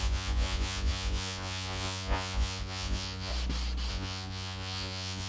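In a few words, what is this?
rag wiping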